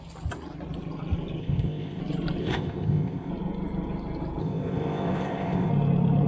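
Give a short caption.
Knocks and clatter on the boat as a crab pot is handled.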